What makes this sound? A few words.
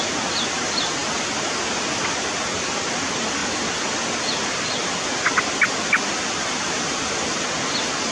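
bulbul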